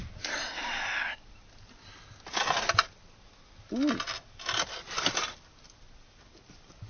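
Cardboard box and old metal parts being handled: a few short bursts of rustling and scraping as the pieces are shifted and pulled about in the box.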